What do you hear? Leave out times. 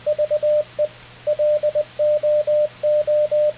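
Morse code (CW) from an Icom IC-7300: a single mid-pitched tone keyed on and off in dots and dashes, at about 20 words per minute, over a low steady hum.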